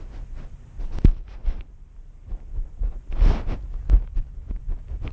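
Grass and leaves brushing and scraping against a GoPro worn by a cat as it pushes through the grass, with irregular dull thumps as the cat's movements jolt the camera. There is a louder knock about a second in and a burst of rustling around four seconds.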